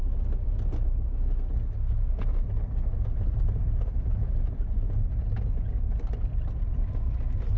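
Mercedes-Benz 711D camper van's diesel engine running at low speed over a rough dirt track, heard from inside the cab as a steady low rumble, with scattered knocks and rattles from the body over the bumps.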